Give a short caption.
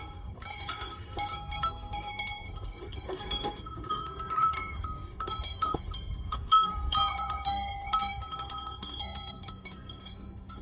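Bell on a feeding sheep's collar clinking over and over as the sheep eat from feed pans. Its ringing is renewed every moment or so, with scattered clicks from the feeding around it.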